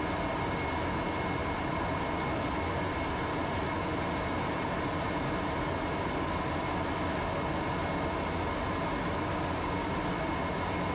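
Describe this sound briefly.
Steady cockpit noise of an airliner on approach: an even rush of airflow and engine rumble, with a thin, steady high whine running through it.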